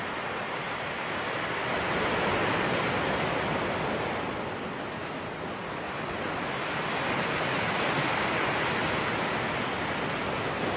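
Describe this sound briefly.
Sea waves washing in.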